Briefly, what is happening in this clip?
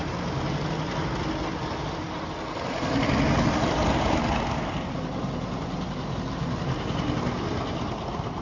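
Motorised building-brick model train running on plastic track: a steady whir of its small electric motor and gearing with the rattle of wheels on the rails.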